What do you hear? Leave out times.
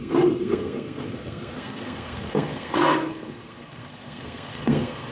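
Sweet corn and carrots sizzling in an aluminium cooking pot while a wooden spoon stirs them, knocking and scraping against the pot in a run of clacks with a metallic ring. A few louder clanks of the metal pot lid.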